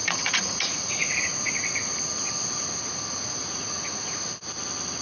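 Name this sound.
insects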